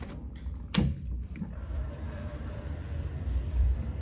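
Wind buffeting a phone's microphone, a low rumble that swells near the end, with a single sharp click about a second in.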